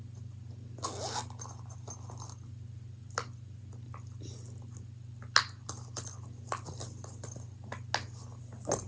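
Silicone pop-it fidget wallet being handled and its bubbles pressed: a short rustle, then scattered soft pops and clicks at an irregular pace, over a low steady hum.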